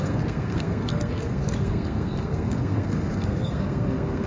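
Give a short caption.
A cat chewing food from a metal bowl, with many small scattered clicks of chewing and biting, over a steady low rumbling noise.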